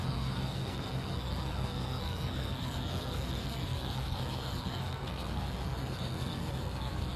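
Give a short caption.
Steady stream-side outdoor ambience.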